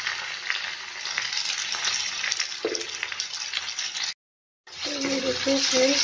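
Onion, tomato and capsicum sizzling in oil in a metal kadai, with a metal ladle stirring and scraping against the pan. The sound drops out for a moment a little past halfway, then the frying and stirring come back louder.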